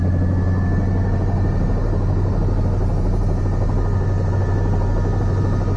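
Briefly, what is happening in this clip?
Helicopter's turbine engine and rotor running while the aircraft sits on the helipad, heard from inside the cabin.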